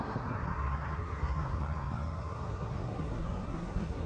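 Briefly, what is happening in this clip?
A car driving past close by on the road.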